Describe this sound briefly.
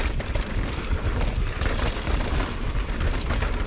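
Mountain bike riding fast down a dirt forest trail: wind buffeting the helmet camera's microphone over the steady roll of tyres on dirt, with short rattles and knocks from the bike over bumps.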